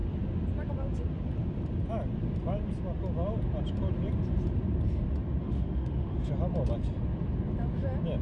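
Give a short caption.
Steady road and engine noise of a moving car, heard from inside the cabin, with faint conversation over it.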